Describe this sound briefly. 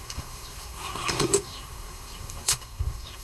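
Scattered clicks and knocks of leads and clips being handled while a 12 V wet and dry vacuum is connected to a battery and charger.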